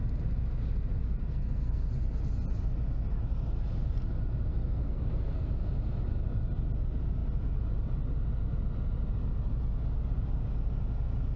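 Steady low rumble of a moving passenger vehicle's engine and road noise, heard from inside the vehicle.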